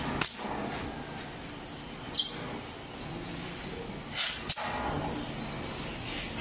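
Pneumatic clip gun firing clips into galvanized cage wire: a short burst of air with a sharp click, twice, near the start and again about four seconds in.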